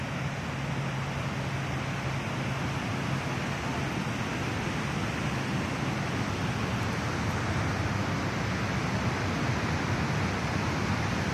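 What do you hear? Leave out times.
Montmorency Falls' waterfall.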